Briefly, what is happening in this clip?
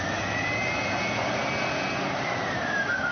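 Jet flyby whoosh used as a transition effect: a steady rushing noise with a whine that rises in pitch.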